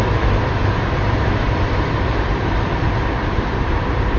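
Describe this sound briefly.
Steady low hum of a car's engine and tyres at low speed.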